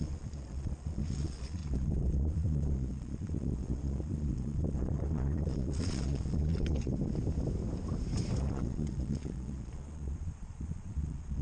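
Wind buffeting the camera microphone in gusts, a low rumbling roar that swells from about one and a half seconds in and eases near the end.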